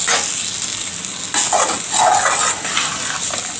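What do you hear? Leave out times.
Chana dal frying in masala in a metal pan with a steady sizzle, while a perforated metal spoon stirs and scrapes through it. The spoon gives several sharp clicks against the pan along the way.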